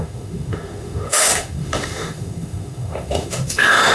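A person drinking water through a straw from a plastic tumbler, with a short, loud, noisy burst about one and a half seconds in. Near the end come clicks and rustling as the handheld phone is moved.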